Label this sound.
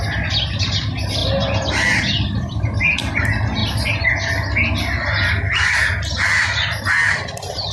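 crow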